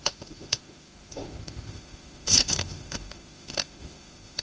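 Crisp clicks and rustles of a printed card scene insert being handled and fitted into a small plastic toy playset, the loudest cluster about two and a half seconds in.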